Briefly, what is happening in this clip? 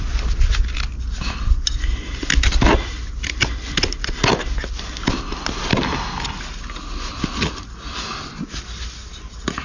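Hoof knife paring the sole and frog of a horse's hoof: irregular short scraping cuts with sharp clicks.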